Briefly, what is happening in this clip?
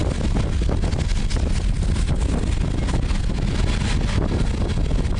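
Loaded coal train's steel wheels rolling past on the rails, a steady loud rumble and clatter from the passing gondola cars, with wind buffeting the microphone.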